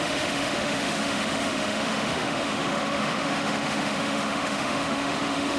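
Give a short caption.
A John Deere 9600 combine harvesting corn and augering grain into a Brent 620 grain cart, with a John Deere 4640 tractor pulling the cart alongside: a loud, steady drone of diesel engines and harvesting machinery with several held tones.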